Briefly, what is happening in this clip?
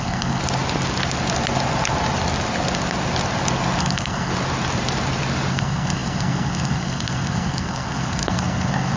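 Wood campfire of burning logs crackling, with a steady hiss and sharp pops and snaps at irregular intervals, a few of them much louder than the rest, over a steady low hum.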